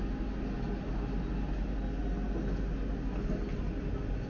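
Steady low rumble of an underground railway station platform, with a double-deck regional train standing at the platform.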